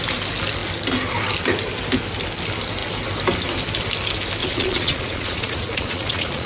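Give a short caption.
Chicken pieces in egg, curd and besan batter deep-frying in mustard oil in an iron kadhai: a steady sizzle and crackle of bubbling oil. A slotted steel spoon now and then knocks or scrapes against the pan.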